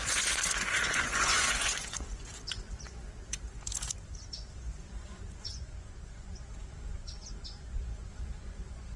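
Outdoor ambience: a loud, hissy, rustling noise for the first two seconds, then scattered short high chirps and a few faint clicks over a steady low wind rumble on the microphone.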